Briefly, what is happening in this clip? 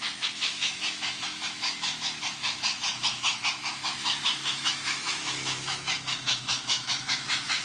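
Santa Fe 3751, a 4-8-4 Northern steam locomotive, working hard under load: a rapid, even beat of steam exhaust chuffs with hiss, growing louder as it approaches.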